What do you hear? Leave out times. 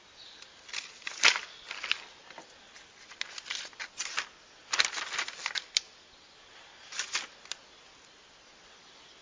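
Clear plastic zip-top bag crinkling in short, scattered rustles as it is handled and soft plastic fishing baits are put into it.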